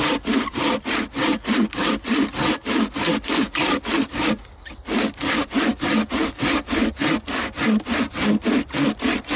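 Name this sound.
hand saw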